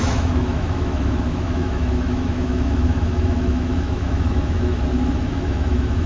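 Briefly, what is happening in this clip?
Interior running noise of the RBDe 4/4 I 222 electric railcar under way: a steady low rumble with a faint steady hum.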